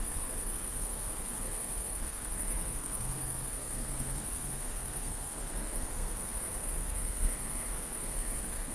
Wroclaw, crickets - crickets and motorway
crickets and motorway